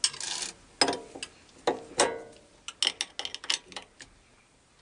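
Metal clicks and clinks of a homemade tightening bar and spanner working against a steel ER32 collet chuck backplate as the chuck is tightened onto a mini lathe spindle. One clink, about two seconds in, rings briefly.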